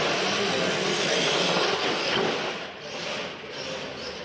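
Scale radio-controlled monster trucks launching off the start line and racing on a concrete floor: the whine of their motors and gears with tyres scrubbing on the concrete, and a sharp knock about two seconds in.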